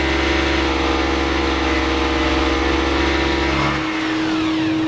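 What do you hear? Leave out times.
A hammer drill and a vacuum cleaner running together, a loud steady machine drone with a deep hum.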